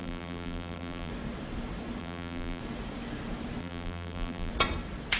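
A snooker shot: two sharp clicks about half a second apart, near the end, as cue and balls strike, over a steady hum in the hall.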